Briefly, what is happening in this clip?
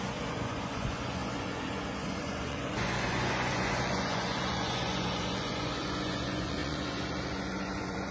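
Tractor's diesel engine running steadily under load as it churns through a flooded, muddy paddy field on cage wheels. The engine note shifts abruptly a few times.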